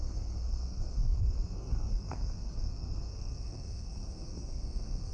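Steady, high buzzing chorus of cicadas, with a low rumble of wind on the microphone and a single faint tick about two seconds in.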